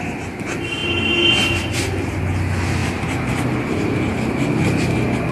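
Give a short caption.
Ballpoint pen writing on paper: faint, irregular pen strokes.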